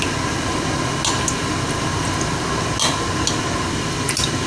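A few light clinks of a steel spoon against steel bowls as thick curd is spooned from one into the other; four or five short sharp clicks, the loudest about two and a half seconds in.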